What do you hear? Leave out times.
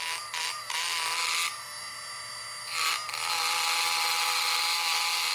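Dremel rotary tool running at high speed with a steady high-pitched whine.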